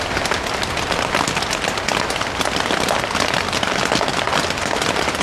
Soundscapes > Other
Rain under Roof Plastic Sheet ZoomF3 RodeNTG5 32bitFloat 250423 003 Tr2
Rain drops on a plastic foil. Recorded in the city. Zoom F3 Rode NTG5
plastic, weather